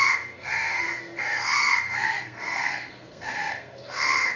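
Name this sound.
crow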